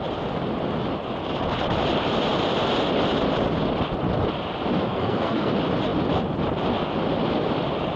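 Wind rushing over the microphone of a camera riding on a descending mountain bike, mixed with the rumble of tyres on a gravel trail. It grows louder for a couple of seconds near the middle.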